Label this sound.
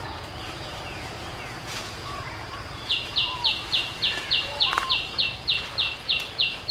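animal call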